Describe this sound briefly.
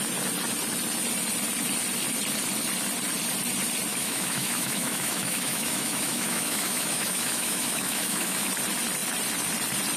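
Pan of tilapia paksiw broth at a rolling boil: steady, dense bubbling, joined by a constant high hiss.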